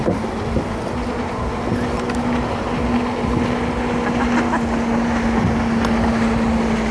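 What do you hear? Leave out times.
Jet ski engine running at a steady pitch as it tows an inflatable tube ride at speed across the water, over a rush of water noise.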